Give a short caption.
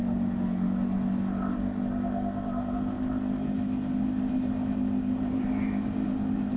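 Yamaha XSR155's 155 cc single-cylinder engine running under way at cruising speed, heard from the rider's helmet.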